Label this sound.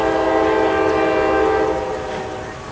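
train horn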